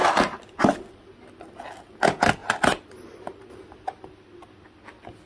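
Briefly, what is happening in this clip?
Packing tape on a small cardboard box being slit with a knife and torn off in irregular bursts of scraping and ripping.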